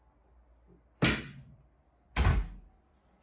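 A door banging shut: two heavy thuds about a second apart, the second one louder, then a softer rustle near the end.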